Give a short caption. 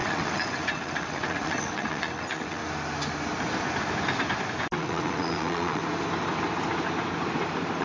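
Heavy diesel engine of earthmoving machinery running steadily, its pitch shifting slightly a couple of times.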